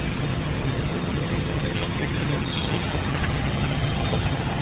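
Road traffic noise: a steady low rumble of passing vehicles.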